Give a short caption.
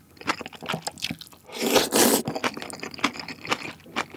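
Close-miked eating of instant noodles.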